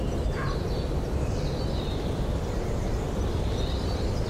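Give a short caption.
Forest ambience.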